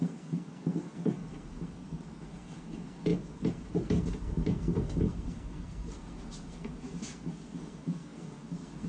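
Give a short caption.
Rummaging and handling noises at a tool chest.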